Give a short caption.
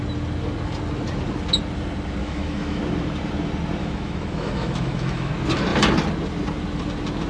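An off-road rig's engine running at low revs with a steady hum as it crawls down a rocky trail.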